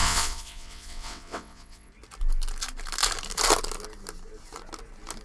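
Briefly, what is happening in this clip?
Foil trading-card pack wrappers being torn open and crinkled by hand, in about five separate bursts of rustling.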